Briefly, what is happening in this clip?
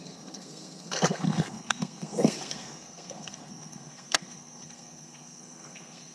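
Handling noise of fishing tackle over a steady outdoor background with a constant high-pitched drone.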